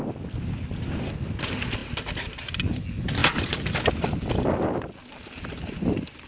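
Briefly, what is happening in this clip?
Mountain bike ridden over slickrock and rocky singletrack, heard from a handlebar-mounted camera: wind buffeting the microphone, tyres rolling over rock, and sharp clattering from the bike over bumps.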